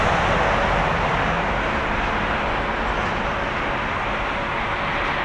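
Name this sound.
jet engine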